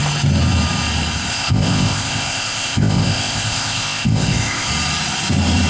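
Stationary 1913 0-4-0 steam locomotive with a steady hiss of steam. Its steam-driven air pump works in slow, regular strokes about every second and a quarter.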